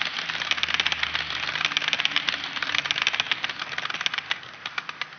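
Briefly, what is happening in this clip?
HO scale model coal hopper cars rolling past on the track, their wheels clicking rapidly over the rail joints.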